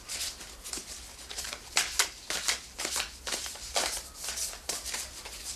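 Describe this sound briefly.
A tarot deck being shuffled by hand: irregular soft slaps and riffles of the cards, over a low steady hum.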